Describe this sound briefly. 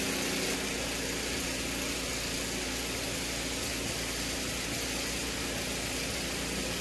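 Engine-driven welding machine starting up.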